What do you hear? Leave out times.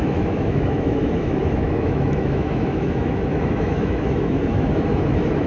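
Kawasaki R160B subway car with Siemens propulsion running at steady speed, heard from inside the car: an even rumble of wheels and motors.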